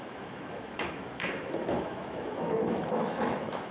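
Pool cue striking the cue ball about a second in, then the sharper click of cue ball on object ball, followed by a few softer knocks as the ball goes into the pocket, over quiet hall ambience.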